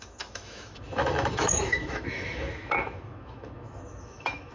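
Kitchen clatter of an aluminium moka pot and a mug being handled: small clicks, a busier run of knocks and clinks, and one sharp, ringing clink just before three seconds in.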